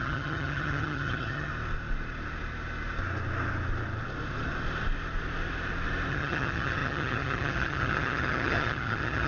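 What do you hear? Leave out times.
ATV engine running as the quad rides along a gravel trail, with wind noise on the camera microphone.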